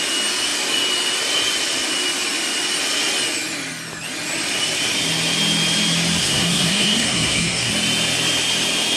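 Electric hand mixer running steadily, its beaters whipping egg whites to a creamy foam. The motor whine drops in pitch and picks up again about four seconds in, and a low hum joins for a few seconds after.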